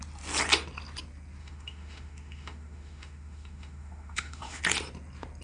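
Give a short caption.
Biting and chewing a wedge of raw watermelon, the wet crunch of the flesh with small clicks between.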